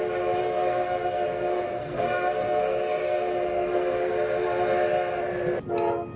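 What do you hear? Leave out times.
Diesel locomotive's multi-note chord air horn sounding a series of blasts.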